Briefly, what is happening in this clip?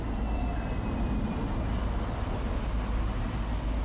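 Hong Kong double-decker tram heard from on board: a steady low rumble as the tram slows to a stop and stands there.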